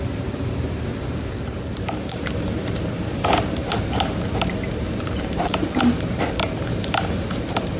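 Spatula stirring thick blue glitter glue slime mixture in a plastic bowl. From about one and a half seconds in it makes irregular sticky clicks and squelches.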